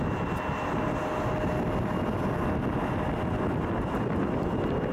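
Jet engines of a Boeing 757-200 airliner on final approach to land, a steady rumble with a thin, faint whine over it, mixed with wind buffeting the microphone.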